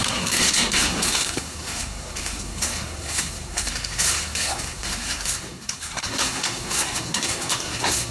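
Supermarket ambience: a low steady hum with scattered clicks and rattles from handling and a shopping cart, and faint voices in the background.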